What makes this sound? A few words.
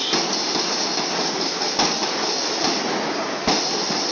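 marching band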